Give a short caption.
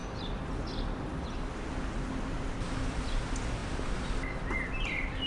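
Birds chirping with short whistled calls over a steady outdoor background hiss.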